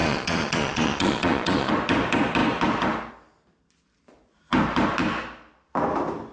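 Hammer tapping tight-fitting locating pegs, not made for this worktop jig, into its holes: quick light taps about three or four a second for three seconds, then, after a short pause, two single heavier knocks.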